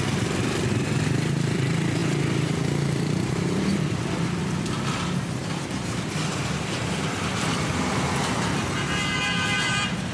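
Street traffic: the steady low rumble of running vehicle engines, with a vehicle horn sounding for about a second near the end.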